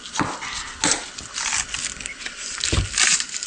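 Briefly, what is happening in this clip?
Butcher knife cutting meat from a deer hindquarter on a stainless steel table: quiet slicing.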